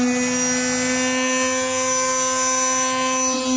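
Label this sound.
sander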